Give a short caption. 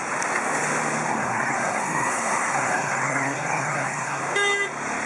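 Cars passing on a wet road: a steady hiss of tyres on water.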